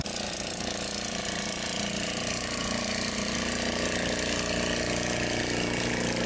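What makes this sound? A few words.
outboard motor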